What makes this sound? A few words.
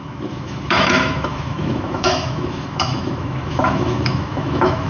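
spoon stirring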